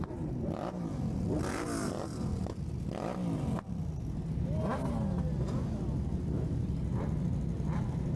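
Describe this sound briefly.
A large group of motorcycles idling, with throttles blipped several times so engines rev up and drop back.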